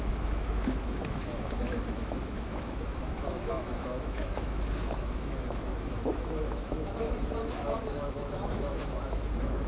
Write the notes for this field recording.
ponte s. antonin, castello, venezia